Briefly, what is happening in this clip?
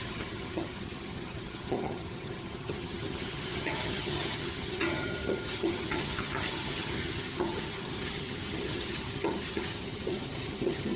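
Ginger-garlic paste sizzling in hot oil in a metal rice-cooker pot, stirred with a wooden spoon that scrapes and clicks against the pot.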